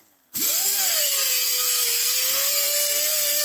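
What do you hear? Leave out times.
Air-powered right-angle die grinder with a sanding disc grinding a lip off a cast aluminium wheel's centre.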